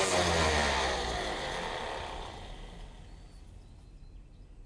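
DeWalt orbital sander running on a steel plate, sanding off paint and sharp edges, then dying away over about two seconds.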